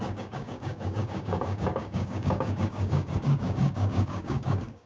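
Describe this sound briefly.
Tomatoes being grated on a stainless-steel box grater into a plastic bowl.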